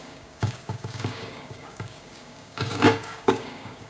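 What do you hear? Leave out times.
Knife cutting raw chicken thigh into cubes on a plastic cutting board: a few soft, irregularly spaced knocks of the blade on the board.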